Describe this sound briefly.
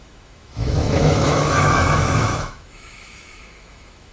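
A person snoring loudly in deep sleep.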